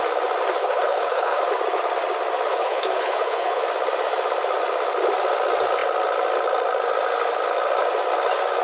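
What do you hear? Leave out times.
JCB 3DX backhoe loader working: a steady engine and hydraulic drone, with scraping and rattling as the rear bucket digs soil and loads it into a tractor trolley.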